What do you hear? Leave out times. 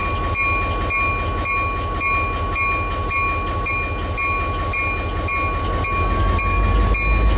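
Diesel passenger locomotive running steadily at a standstill.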